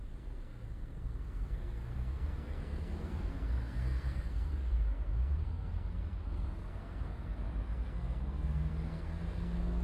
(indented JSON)
{
  "title": "cologne, barbarossaplatz, verkehrszufluss pfälzer strasse - koeln, barbarossaplatz, verkehrszufluss pfälzerstrasse 02",
  "description": "strassen- und bahnverkehr am stärksten befahrenen platz von köln - aufnahme: nachmittags\nsoundmap nrw:",
  "latitude": "50.93",
  "longitude": "6.94",
  "altitude": "55",
  "timezone": "GMT+1"
}